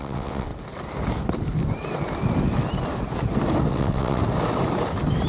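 Wind buffeting the microphone of a skier moving downhill, mixed with the hiss and scrape of skis carving on groomed snow; the rush grows louder about a second in as speed builds.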